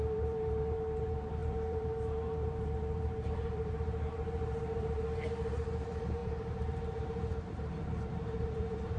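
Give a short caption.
Inside the cabin of an Ikarus 250.59 coach at cruising speed: a steady high whine from the drivetrain, held at nearly one pitch, over the low rumble of the diesel engine and road noise.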